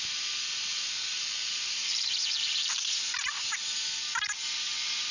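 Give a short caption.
Steady hiss of an aircraft intercom and radio feed, broken several times by short bursts of garbled radio chatter.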